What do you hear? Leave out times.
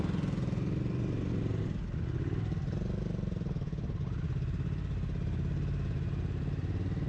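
Triumph motorcycle engine idling steadily while stopped.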